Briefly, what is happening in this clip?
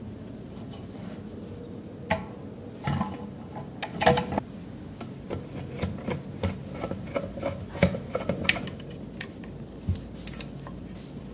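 Scattered light clicks and knocks of an electric iron's plastic handle and metal body being handled and fitted back together with a screwdriver.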